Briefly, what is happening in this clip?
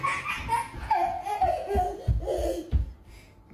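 A toddler laughing and squealing in loud bursts.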